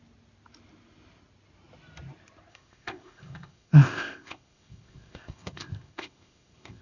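Small screwdriver turning a screw into the steel expansion-slot bracket of a computer case: scattered light metallic clicks and scrapes, with one louder, noisy burst about four seconds in.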